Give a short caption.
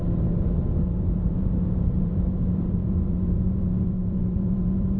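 Mercedes-AMG CLA 45's turbocharged four-cylinder engine at full throttle from a launch-control start.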